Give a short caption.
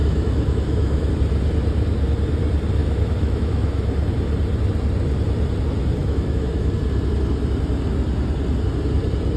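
Helicopter in flight, heard from inside the cabin: a loud, steady rumble of engine and rotor noise with no let-up.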